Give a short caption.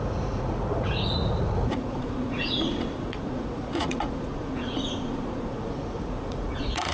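Outdoor ambience.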